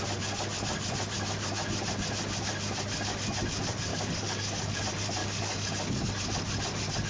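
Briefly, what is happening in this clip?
Old steam-driven mobile sawmill running, its saw cutting a log with a steady rasping of wood and a fast, even rhythm over a low mechanical hum.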